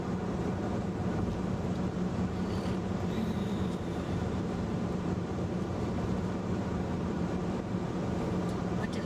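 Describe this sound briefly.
Steady road and tyre noise inside the cabin of a 2011 VW Tiguan cruising at highway speed, with a constant low drone.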